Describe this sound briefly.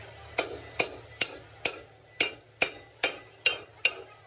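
Hammer striking steel.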